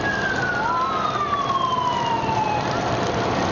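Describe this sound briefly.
Fire engine siren sounding one wail.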